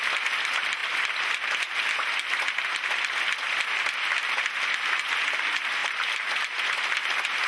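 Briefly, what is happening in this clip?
Audience applauding steadily, a dense clapping that runs without a break.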